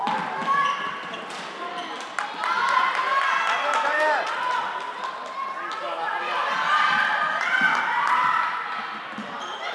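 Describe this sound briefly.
Floorball match play in a sports hall: players' voices calling and shouting across the court, with short clacks of sticks striking the plastic ball, all with the hall's echo.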